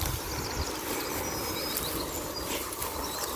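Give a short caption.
Outdoor ambience of wind rumbling on the microphone and rustling in rough vegetation, with a small bird twittering in short high phrases in the background.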